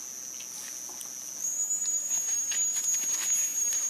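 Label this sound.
insect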